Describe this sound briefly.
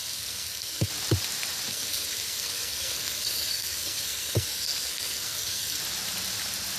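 Steady rain falling.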